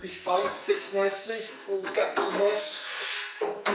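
A man talking, with one short sharp knock near the end.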